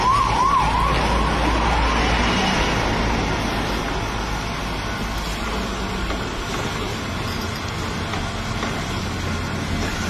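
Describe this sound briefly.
Stone oil mill (kal chekku) grinding groundnuts, a low steady rumble.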